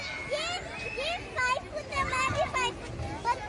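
Children playing on a playground: many high-pitched children's voices calling out and chattering over one another.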